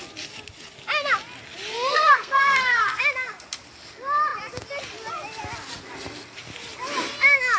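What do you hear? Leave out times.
Several young children's voices, high-pitched calls and chatter, over a steady rustle of dry leaves being trampled.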